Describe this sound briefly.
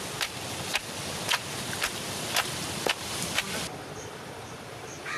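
A long stone pestle pounding in a stone mortar.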